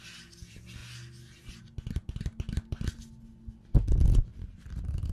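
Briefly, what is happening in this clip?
Hands handling an oracle card deck and its card-stock guidebook close to the microphone: rubbing and sliding of card.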